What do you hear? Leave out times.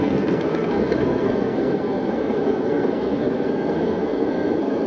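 Portable gas heater burning, its burner giving a steady rushing roar.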